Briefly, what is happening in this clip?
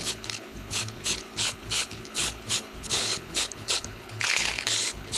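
Aerosol spray-paint can being shaken.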